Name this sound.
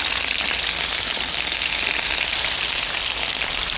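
frying food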